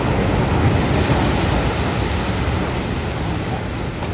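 Ocean surf: a steady rush of waves washing, swelling slightly about half a second in.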